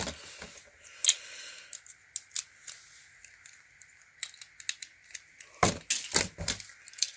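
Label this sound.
spinning top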